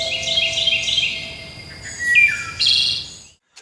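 Birdsong: short high chirps repeated about four a second, then a few lower, falling notes and a last high chirp, fading out near the end.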